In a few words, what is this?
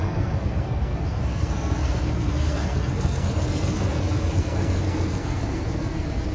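vehicle horn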